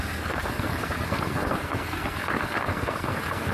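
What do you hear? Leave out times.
Wind rushing and buffeting over the camera microphone on a moving Bajaj NS125 motorcycle, with its single-cylinder engine running steadily underneath.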